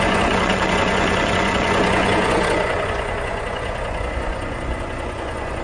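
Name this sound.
truck engine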